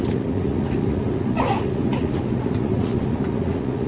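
A baby's short, high vocal coo about one and a half seconds in, over a steady low background hum.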